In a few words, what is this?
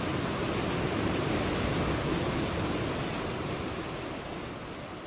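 ocean waves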